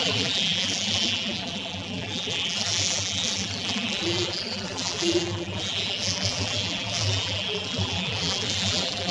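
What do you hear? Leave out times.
Background room noise: a steady low hum with a fluctuating hiss, and no distinct events.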